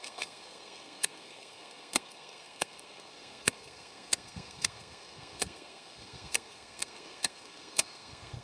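Hand pruning shears snipping through western thuja ('Smaragd') shoots during topiary clipping: about a dozen sharp, separate snips at uneven intervals, roughly one every half second to a second.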